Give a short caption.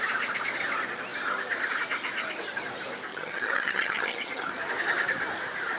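A dense, steady chorus of frogs croaking in rapid pulsed calls, with short rising and falling calls mixed in.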